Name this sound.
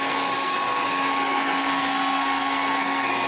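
hair dryer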